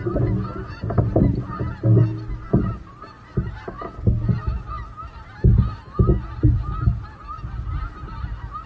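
Irregular knocks and thumps from paddling the kayak, over a steady chorus of distant bird calls.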